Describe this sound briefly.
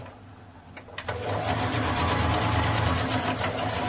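Brother electric sewing machine stitching a seam at speed, its rapid, even needle strokes over a steady motor hum.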